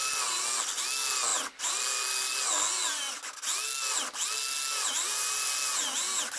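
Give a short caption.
Scalextric slot car's small electric motor whining as its rear wheels spin against sandpaper, the pitch dipping and rising over and over as the tyres are lowered onto the paper and moved side to side, over a steady high hiss of rubber grinding on the abrasive. The tyres are being sanded flat to remove factory lathe ridges.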